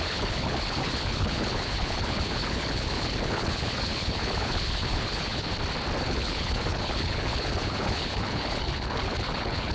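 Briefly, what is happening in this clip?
Kite buggy rolling over a shingle beach: its wheels grinding over stones and shells mixed with wind buffeting the microphone, a loud, steady noise with a constant high hiss through it.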